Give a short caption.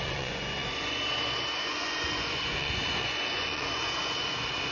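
Pioneer Woman electric hand mixer running steadily, its beaters churning thick cream cheese batter in a bowl, with a high motor whine over the churning. The batter is being beaten until smooth.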